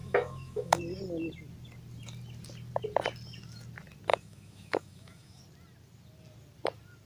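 Sparse short, sharp bird chirps at irregular intervals, over a low steady hum that fades away about three and a half seconds in.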